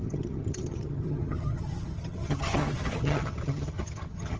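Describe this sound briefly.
A bunch of keys jangling.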